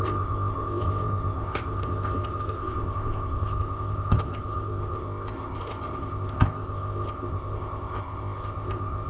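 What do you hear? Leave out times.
Cement mixer running.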